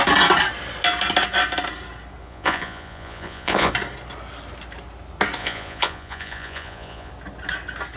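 Scattered metallic clinks and scrapes from handling a dryer heating element's sheet-metal housing while working at the thermostat mounted on it. The loudest clink comes a little under four seconds in.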